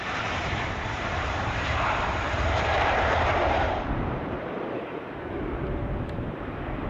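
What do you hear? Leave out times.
Airbus A320 airliner's jet engines at takeoff power: a steady whine over a rumble, growing louder as the jet rolls down the runway and passes.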